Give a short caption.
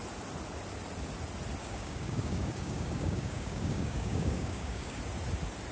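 Steady rush of a flooded river's fast, churning water.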